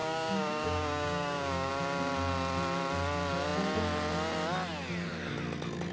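Husqvarna 555 two-stroke chainsaw at full throttle, running steadily under load as the chain cuts through a thick log. About four and a half seconds in it breaks through: the revs rise sharply for a moment, then fall away as the throttle is released.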